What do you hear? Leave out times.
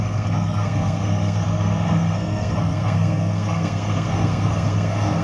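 Claas Jaguar self-propelled forage harvester chopping grass for silage alongside a John Deere tractor and silage trailer.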